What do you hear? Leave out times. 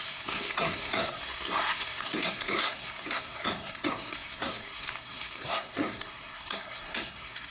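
Sliced red onions and garlic sizzling in hot oil in a metal pan, being sautéed until they wilt, while a spatula stirs them, scraping and clicking against the pan many times.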